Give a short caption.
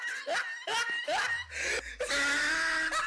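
Hearty, shrieking laughter in quick rising bursts, ending in a long high-pitched squeal.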